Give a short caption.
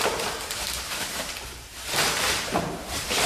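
Mower parts and packaging being handled out of a cardboard box: a few separate rustles and knocks.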